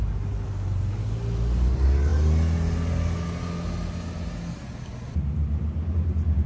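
Porsche 911 Turbo's twin-turbo flat-six pulling away, its note rising about one and a half to two and a half seconds in. About five and a half seconds in, the sound switches abruptly to a Bugatti Chiron's W16 engine running low and steady as the car creeps along.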